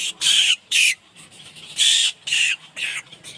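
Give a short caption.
Egret nestlings giving harsh, squawking begging calls at a parent, about a dozen short calls in irregular bursts.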